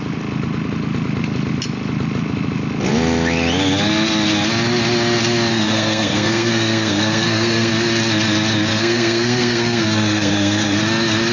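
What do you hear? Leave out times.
CY50 mini power tiller's small petrol engine running at working speed while its rotary tines churn the soil.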